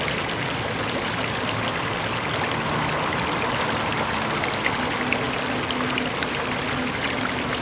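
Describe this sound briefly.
Fountain jets of water, including a thin stream from a fish-shaped spout, splashing steadily into a shallow pool.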